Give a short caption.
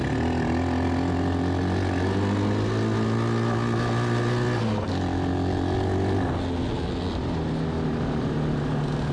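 Small Tao Tao ATV engine running while riding a dirt trail, its pitch rising and falling with the throttle. A dirt bike's engine runs close by at times.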